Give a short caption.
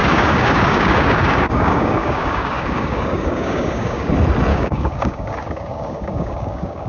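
Wind rushing over the microphone on a moving Talaria Sting R electric dirt bike.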